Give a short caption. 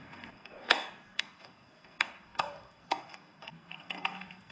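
A metal scriber marking out hole positions on steel bracket pieces: faint scratching with irregular light clicks and taps as the scriber and metal parts are handled.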